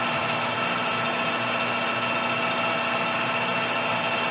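Metal lathe running steadily with its chuck spinning, a constant hum and whine of motor and gearing, during a cleanup threading pass on a rifle barrel's threads with no infeed, the tool cutting almost nothing.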